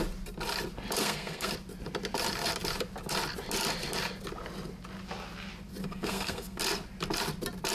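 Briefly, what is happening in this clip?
Irregular plastic clicks and knocks.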